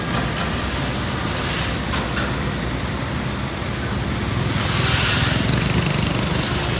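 Steady low rumble of road traffic and engines, with a pickup truck driving close past about halfway through: its tyre and engine noise swells, then fades.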